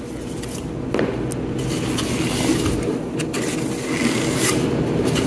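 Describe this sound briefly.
Plastic wrapping of an Oatey Fix-It Stick epoxy putty tube crinkling and rubbing as the tube is turned and twisted in the hands, with scattered sharp clicks. A low steady hum sits underneath.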